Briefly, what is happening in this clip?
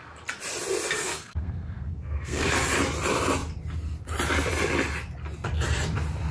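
Close-miked eating sounds of ramen.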